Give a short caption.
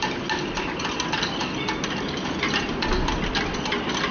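Irregular metallic clinking and chiming, many light strikes in quick succession, over a steady low rush.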